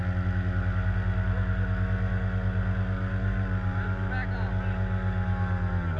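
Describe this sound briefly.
ATV engine running under throttle, its pitch rising and falling.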